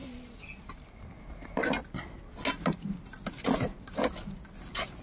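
About half a dozen short, light clicks and taps of stainless-steel plates and bowls, irregularly spaced.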